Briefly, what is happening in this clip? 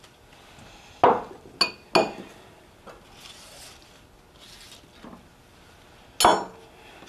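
Metal salad tongs and glass and ceramic bowls clinking and knocking as mixed salad greens are dished out, a handful of sharp knocks standing out among soft rustling of the leaves.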